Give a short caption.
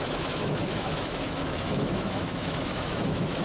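Rain on a moving car, heard from inside the cabin, over a steady low road and engine rumble.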